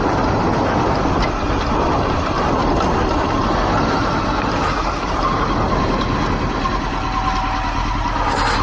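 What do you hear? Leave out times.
Honda CBR900RR Fireblade motorcycle's inline-four engine running at low road speed, with wind noise on the microphone.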